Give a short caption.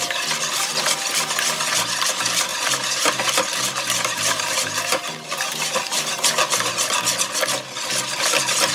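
Wire balloon whisk beating a thin egg and orange-juice mixture in a plastic bowl: a rapid, steady scraping and clicking of the wires against the bowl.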